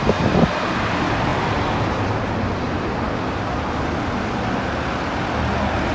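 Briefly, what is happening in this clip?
Steady street traffic noise from passing cars.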